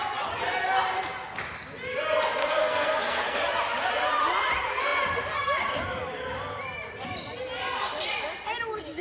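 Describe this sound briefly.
Basketball dribbled and bouncing on a hardwood gym floor during play, with players and spectators shouting and calling out continuously, echoing in a large hall.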